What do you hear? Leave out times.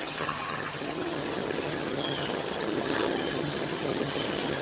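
A steady, high-pitched insect drone.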